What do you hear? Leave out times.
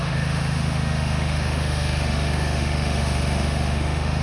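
Tracked stump grinder's engine running hard as its cutter wheel grinds a stump down at ground level.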